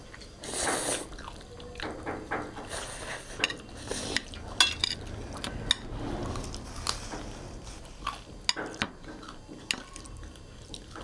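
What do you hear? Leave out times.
Two people eating spicy instant noodles and fried chicken feet: chopsticks clicking and scraping on plates, with biting and chewing throughout.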